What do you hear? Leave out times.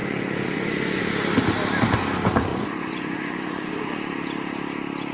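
A motor vehicle's engine running steadily at a constant pitch.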